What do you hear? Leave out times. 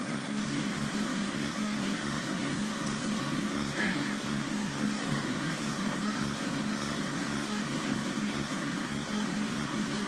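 Engine-driven inflator fan running steadily at constant speed, blowing cold air into a hot air balloon envelope during cold inflation.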